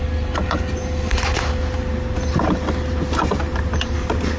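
Soft clicks and taps as fingers press the small A and B push-buttons on an AEM Tru-Boost X boost gauge, several scattered over a few seconds, over a low steady hum.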